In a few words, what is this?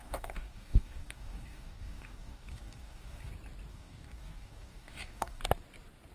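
water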